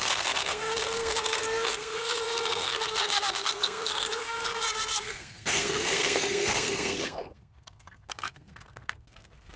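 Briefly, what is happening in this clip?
Small handheld power tool cutting through battery cell busbars: a loud hiss with a steady motor whine.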